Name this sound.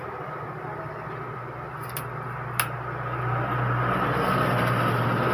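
printer parts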